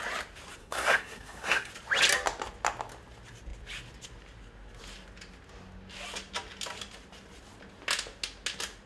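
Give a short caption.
Irregular clicks, snaps and knocks from a bicycle wheel and tyre being worked by hand during a fast tyre change.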